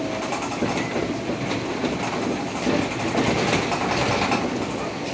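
Škoda 32Tr trolleybus under way, heard from inside the cabin: steady road and tyre noise with irregular rattles and knocks from the body.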